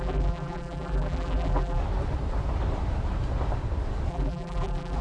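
A 2020 Ford Ranger pickup driving a dirt-and-gravel track, heard as a steady low rumble of tyres and running gear with scattered small clicks and rattles.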